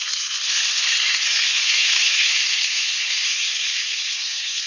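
Whole tilapia frying in hot oil in a stainless steel pan: a loud, steady sizzle right after the fish goes into the oil, easing a little in the second half.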